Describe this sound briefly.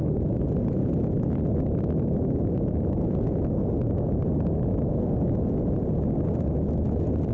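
Engine and airflow noise of a light aircraft in flight, heard from the cockpit: a loud, steady, low-pitched noise with no change in pitch.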